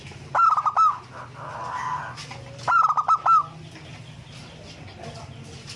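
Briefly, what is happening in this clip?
Zebra dove (perkutut) cooing.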